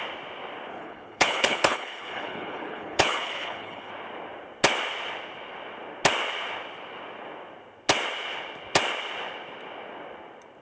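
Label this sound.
pistol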